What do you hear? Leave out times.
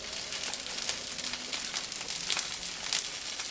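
A cheese-filled quesabirria taco frying in oil on a flat griddle, with a steady sizzle.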